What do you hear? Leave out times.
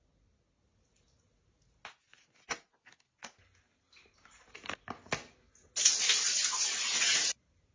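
Close-up handling of plastic skincare packaging: dense rustling and crinkling as sheet-mask sachets are pulled out and shuffled.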